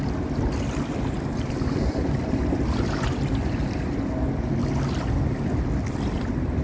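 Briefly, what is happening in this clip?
Steady low rumble with wind on the microphone.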